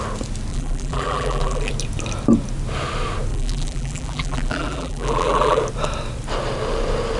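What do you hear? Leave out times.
Close-miked eating sounds of seaweed soup (miyeok-guk) and its seaweed: soft chewing and mouth noises.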